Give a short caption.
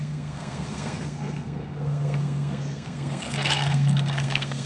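Toy tractor implement with a plastic blade pushed by hand through sand.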